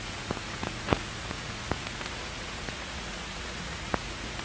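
Surface noise of an old film print's soundtrack: steady hiss over a low hum, with scattered clicks and pops from dust and wear on the track.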